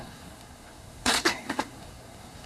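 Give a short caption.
Scattered bursts of metallic clinks and rattles with some rustling, about six clusters with quiet gaps between them: the Bushbox XL folding camp stove and cooking gear being handled and set up.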